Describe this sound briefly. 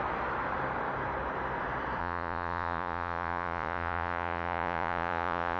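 City street traffic noise: a steady wash of road traffic with a low engine rumble underneath.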